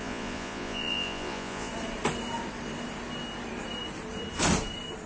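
Metro carriage's door warning beeper sounding a high beep about twice a second over the steady hum of the stopped train, with a sharp click a little after two seconds and a loud thud near the end.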